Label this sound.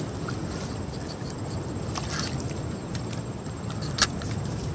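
fish splashing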